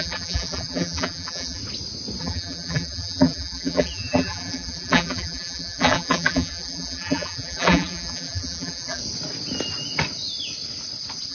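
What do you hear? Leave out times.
Steady, high-pitched chorus of insects such as crickets.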